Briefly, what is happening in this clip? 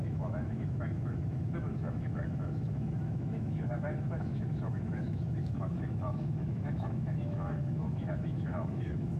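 Steady cabin noise of a Boeing 747 in its climb, a constant low rumble of engines and airflow heard from a window seat inside the cabin.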